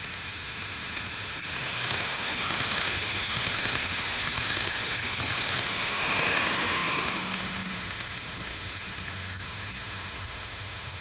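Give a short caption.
TOMIX N-gauge E3 series Komachi shinkansen model passing on curved track: a crackling rattle of wheels on the rails with a faint motor whine.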